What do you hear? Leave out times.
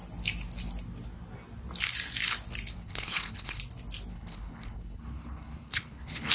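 Jelly slime being squeezed and pressed by hand, giving off irregular crackling and popping clicks with a few louder crunchy snaps.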